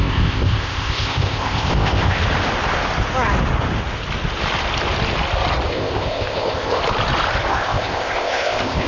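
Rough sea surf washing and breaking around rocks in the shallows, with heavy wind buffeting on the microphone.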